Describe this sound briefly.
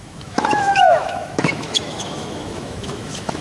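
Tennis match sound: crowd applause between points, and in between the sharp pock of racquet strikes and ball bounces on a hard court, with players' short grunts and shrieks on their shots.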